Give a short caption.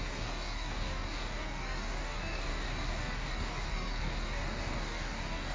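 Mercedes-Benz OH 1626 coach's rear-mounted diesel engine idling with a steady low drone, growing louder as it is approached from behind.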